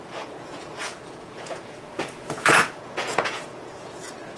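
Light handling clatter of a thin aluminium voice-coil former being picked up and turned in the hands: scattered small taps and knocks, with one sharp knock a little over two and a half seconds in.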